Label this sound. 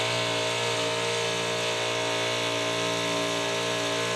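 truck engine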